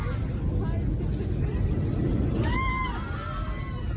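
Heavy low rumble of an airliner cabin being shaken in turbulence, with passengers' voices; a high-pitched voice cries out about three seconds in.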